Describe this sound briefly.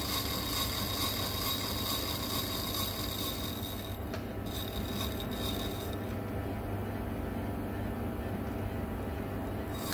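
Metal lathe turning the scratched steel piston of a hydraulic cylinder with a carbide insert tool. The machine hums steadily throughout.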